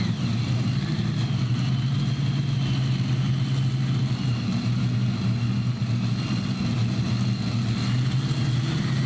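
Competition pulling tractor's engine running steadily, a deep continuous drone with no large changes in pitch.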